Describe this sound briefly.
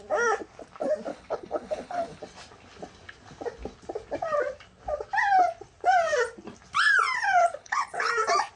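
Bernese mountain dog puppies whimpering and yipping: many short, high cries that slide up and down in pitch, coming in flurries with brief lulls between them.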